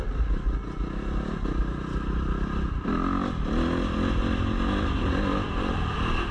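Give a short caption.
Dirt bike engine running as it is ridden along a rough off-road trail, its pitch rising and falling with the throttle, with rattling from the bike over the rough ground.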